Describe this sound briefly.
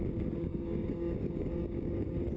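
BMW 2002's four-cylinder engine pulling hard, heard from inside the race car's cabin.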